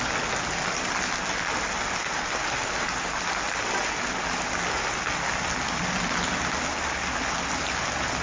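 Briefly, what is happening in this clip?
Steady rain pattering.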